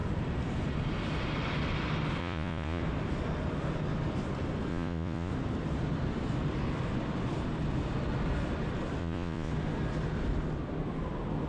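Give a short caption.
Bicycle rolling across a station concourse: a steady rumble from the tyres and frame picked up by the bike-mounted camera, over a faint steady hum.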